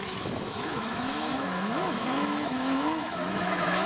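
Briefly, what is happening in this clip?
Drift car's engine revving hard, its pitch swinging up and down over and over as the driver works the throttle through the slide, with the rear tyres squealing and screeching against the tarmac.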